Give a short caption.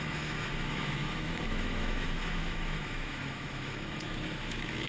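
Dirt bike engine running as the bike rides over sand and rocks, its revs rising and falling with the throttle.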